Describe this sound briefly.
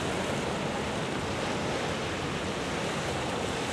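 Steady wash of wind and water at the shoreline, with wind rushing on the microphone.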